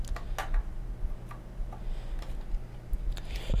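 Small scattered clicks and taps of an Intel Core i5-2500K processor being seated in an LGA 1155 socket and the socket's metal load plate and retention lever being closed, with a louder click near the end.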